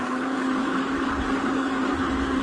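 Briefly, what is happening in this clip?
McLane reel mower driven by a 60 V brushless DC motor, its reel spinning and cutting short lawn grass under light load: a steady whirr with a steady hum.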